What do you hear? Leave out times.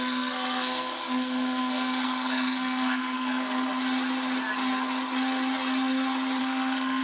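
Electric mixer grinder regrinding green chillies that were not yet ground fine, with some seeds still whole. The motor starts with a rougher, noisier sound.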